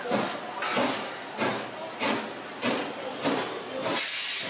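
NSW C36 class steam locomotive 3642 pulling away slowly, its exhaust chuffing in steady beats about one and a half a second, with steam hissing around the cylinders. A longer hiss of steam comes near the end.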